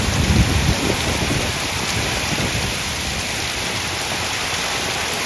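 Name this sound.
rain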